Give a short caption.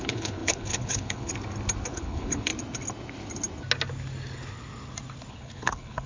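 Metal hand tools and parts clicking and clinking irregularly during scooter reassembly.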